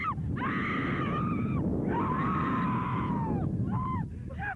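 Riders screaming on a giant swing: several long, held screams one after another, shorter cries near the end, over a loud rush of wind noise that eases off about three and a half seconds in.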